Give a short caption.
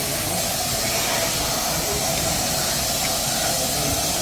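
Steady hiss of steam from a standing 15-inch gauge steam locomotive.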